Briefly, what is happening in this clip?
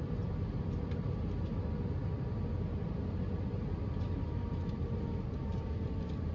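Airbus A320 cabin noise on the ground after landing: a steady low rumble from the CFM56 engines and the rolling aircraft.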